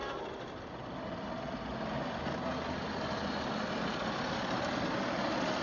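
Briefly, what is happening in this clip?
Hard plastic tricycle wheels of a pedal-powered plywood boat rolling over pavement: a steady noise with a faint steady whine.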